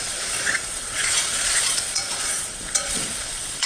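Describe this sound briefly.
Chopped mushrooms, dried porcini and thyme sizzling in a copper saucepan over a high flame while a metal spoon stirs them, with a few sharp clicks of the spoon against the pan.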